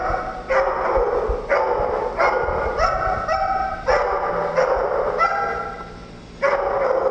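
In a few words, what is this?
dog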